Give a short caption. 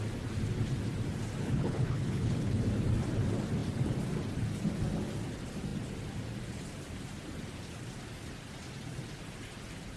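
Steady rain with rolling thunder.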